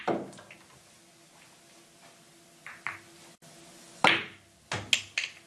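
Pool cue striking the cue ball, followed by sharp clacks of pool balls hitting each other and the rails. There is a quick cluster of three clacks just after the start, two faint knocks a little past the middle, then a hard clack and a quick run of three more near the end.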